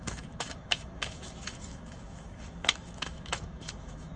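Oracle cards being handled and shuffled in the hand: a series of light, irregular card clicks and snaps, the sharpest about a second in and again near three seconds.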